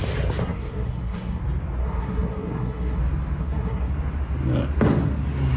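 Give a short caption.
Handling noise from a model road roller being moved about on a wooden workbench: brief rustling.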